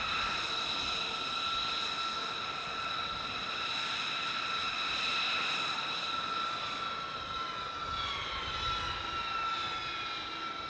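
Jet engines running with a steady high turbine whine. A second whine glides down in pitch in the last few seconds, and the high whine drops away just before the end.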